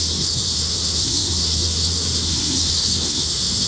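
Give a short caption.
Cicadas droning in a loud, steady, high-pitched chorus without a break, over a low rumble.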